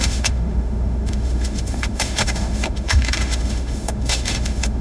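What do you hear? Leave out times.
Oracle cards being shuffled and drawn by hand: scattered light clicks and snaps of card stock.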